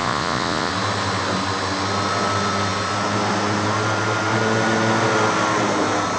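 A radio-controlled model airplane's motor and propeller running steadily, picked up on board: a hum with a higher whine whose pitch drifts a little higher about halfway through, under constant hiss.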